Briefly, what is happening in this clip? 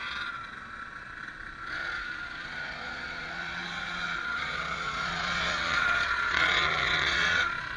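Mini cross pocket dirt bike's small engine buzzing, its pitch rising and falling again and again as the throttle opens and closes.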